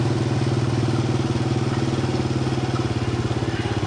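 Small motorcycle engine running steadily as the bike rolls along at a low, even speed.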